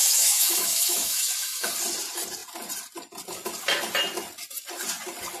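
Steel spoon stirring and scraping in a stainless steel kadai, with short clinks of metal on metal. A light frying hiss from the sauce in the hot pan fades over the first couple of seconds.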